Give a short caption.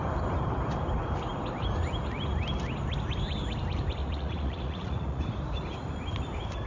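Small songbirds singing in quick, repeated chirping trills over a steady low background rumble.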